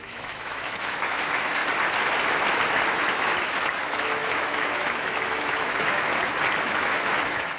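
Theatre audience applauding: the clapping swells over the first second once the orchestra's final chord has stopped, holds steady, and cuts off abruptly near the end.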